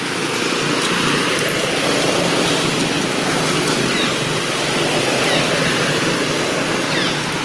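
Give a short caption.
A few sharp clicks and short falling high chirps.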